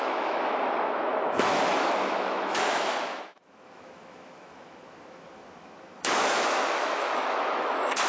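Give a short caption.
Pistol shots fired one at a time, a Glock 17 9 mm and a Ruger Mark III .22, each shot ringing on in the echo of an indoor range.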